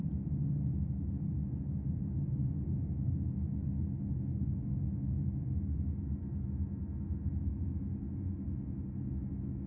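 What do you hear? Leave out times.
Inside a Class 158 diesel multiple unit under way: the underfloor diesel engine drones steadily over a heavy, even rumble of wheels on the rails.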